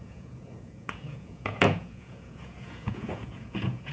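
Scissors snipping through thick kite-string thread: two sharp snips, one about a second in and a louder one just before two seconds, followed by a few softer clicks near the end.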